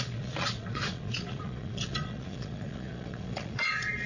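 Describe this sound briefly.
Fingers scraping and tapping rice across a stainless steel plate.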